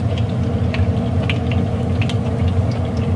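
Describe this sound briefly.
Tuna cakes sizzling in shallow frying oil in a pan: a steady sizzle with many small scattered pops and crackles of spitting grease, over a steady low hum.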